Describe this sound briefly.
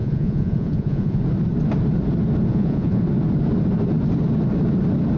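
Cabin noise of an Airbus A330-300 on its landing roll.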